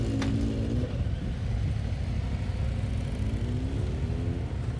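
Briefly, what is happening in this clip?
Kawasaki VN2000's big V-twin engine running under way with a steady low note.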